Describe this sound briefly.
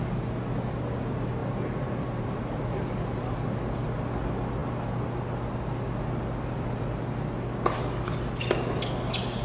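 Tennis ball struck by rackets.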